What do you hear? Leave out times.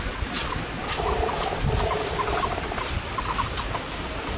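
Footsteps crunching through dry leaf litter and twigs, with irregular sharp crackles, while birds call in the background.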